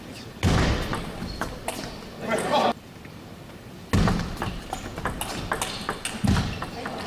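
Table tennis rallies: the sharp clicks of the celluloid ball on bats and table, broken by three short bursts of crowd noise after points, with a brief shout from a player near the end.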